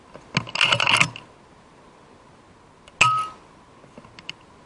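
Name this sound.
air rifle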